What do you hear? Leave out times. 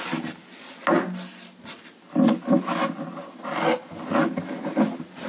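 A long thin wooden rolling pin working a sheet of phyllo dough back and forth over a wooden pastry board: wood rubbing and scraping in repeated passes, with a few sharp knocks of the pin against the board.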